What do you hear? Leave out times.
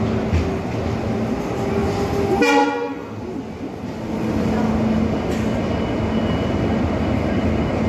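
Express passenger train arriving, rolling along a station platform and heard close beside a coach: steady running rumble of the wheels and coach.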